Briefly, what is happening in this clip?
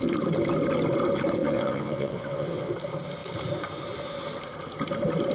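Underwater sound picked up by a diving camera.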